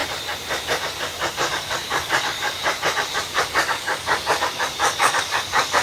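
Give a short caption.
Passenger coaches rolling close past with wheel rumble and clatter on the rails.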